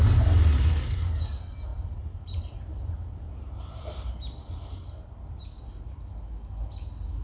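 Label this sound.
motorcycle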